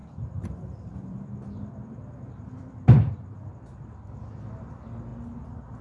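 A steady low background rumble, broken about halfway through by a single sharp knock.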